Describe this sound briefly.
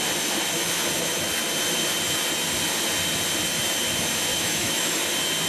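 Hose-fed pet blow dryer blowing a steady rush of air.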